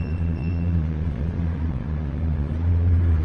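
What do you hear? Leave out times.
Steady low rumble of a running vehicle.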